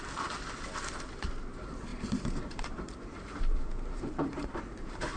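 Trading cards being handled and flipped through a stack by hand: soft rustling and sliding with a few light clicks of card edges. A short low thump about three and a half seconds in is the loudest sound.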